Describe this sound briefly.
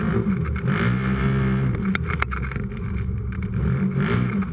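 Race UTV's engine heard from inside the cab, revving up and falling back over and over as the driver accelerates and lifts. Frequent sharp knocks and rattles come through as it runs over rough ground.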